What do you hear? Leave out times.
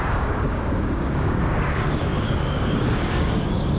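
Steady rumble of a moving vehicle with wind buffeting the microphone.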